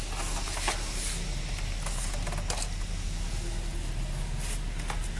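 Steady low workshop hum, with a few faint metallic clicks of engine parts and tools being handled.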